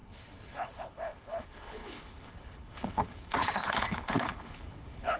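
A brief burst of metallic rattling and clinking, about a second long and about midway through, like tools being moved about in the rear of a four-wheel-drive.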